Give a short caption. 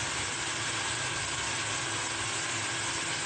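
Handheld hair dryer running steadily at full blow on wet hair: an even rush of air with a faint motor whine.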